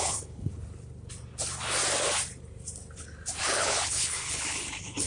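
A hand scraping and scooping wet sand at the bottom of a freshly dug beach hole that has reached water: four hissing, gritty scrapes with short pauses between them.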